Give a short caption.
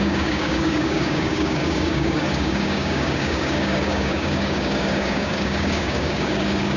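A steady low hum with an even hiss beneath it, unchanging throughout: background room noise from a running appliance or fan.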